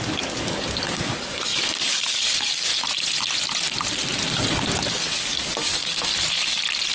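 Garlic frying in hot oil in a pan: a steady sizzle with scattered sharp clicks as it is stirred. The sizzle drops away briefly about a second in, then comes back strongly.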